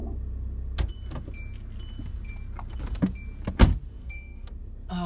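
Inside a car with a steady low hum of it running, a warning chime beeps repeatedly. A few sharp clicks and knocks come through, the loudest about three and a half seconds in. A short falling whine sounds near the end.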